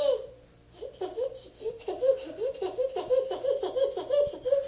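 High-pitched laughter: a short laugh at the start, then from about a second in a quick run of short laughs, about three a second.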